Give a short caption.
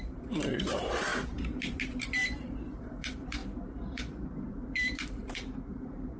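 Key fob buttons clicking as they are pressed again and again, with a dozen or so short high beeps from an Xhorse key programmer as it picks up the fob's radio signal, a sign that the fob is transmitting on its new battery.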